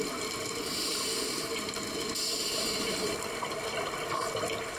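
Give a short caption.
Scuba regulator exhaust.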